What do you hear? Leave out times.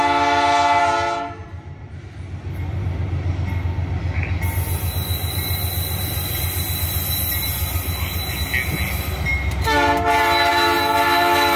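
Diesel freight locomotive, a GE AC44i, approaching at the head of a tank-car train: its engine rumbles steadily and grows louder as it nears.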